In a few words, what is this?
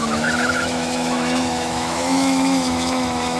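model airplane engine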